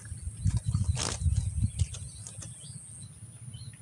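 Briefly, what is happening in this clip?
Outdoor ambience.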